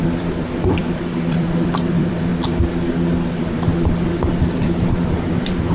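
Scattered light clicks and taps of a metal fork picking at food in a plastic container, over a steady low hum.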